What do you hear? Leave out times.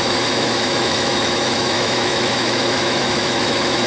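Clausing metal lathe running steadily while a triangular insert tool turns a slender metal pin down to 1/2 inch: an even machine hum with several constant tones that does not change.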